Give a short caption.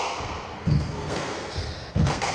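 Squash rally.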